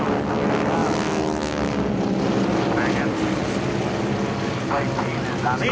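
A mass formation of piston-engine propeller aircraft flying overhead: a loud, steady drone of many engines together, their pitches overlapping and slowly drifting.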